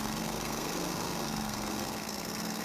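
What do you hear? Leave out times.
Industrial sewing machine running steadily while stitching a zipper strip onto heavy canvas, its speed wavering slightly.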